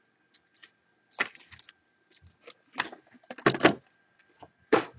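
Cardboard trading-card hobby box being handled as its packs are emptied out: four short scrapes and knocks of cardboard, the loudest about two thirds of the way through.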